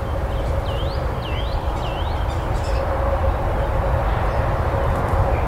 State Highway 17, Silverdale, Auckland, New Zealand
A short recording of the ambient sounds by the road.